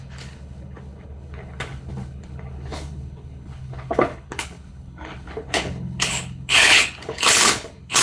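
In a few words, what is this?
power tool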